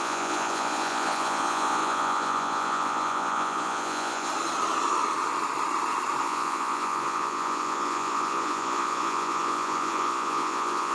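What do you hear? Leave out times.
Waldner BioTech Single electric grain mill grinding white rice into flour, a steady loud motor-and-milling noise.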